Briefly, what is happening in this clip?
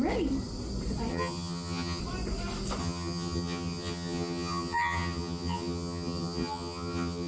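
Insects chirring steadily in the background over a low steady hum.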